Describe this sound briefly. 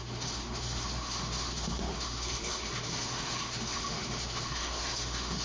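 A steady low hum throughout.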